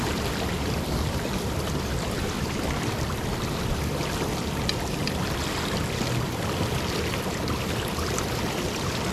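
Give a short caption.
Open river current flowing steadily past an icy bank, with a low rumble of wind on the microphone.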